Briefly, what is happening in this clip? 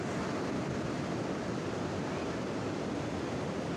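Sea surf breaking and washing up a sandy beach: a continuous rush of water that swells each time a wave breaks, several times.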